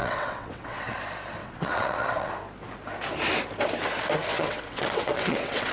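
Food being handled in a foil-lined baking tray: faint rustling, with a run of light clicks and crackles in the second half.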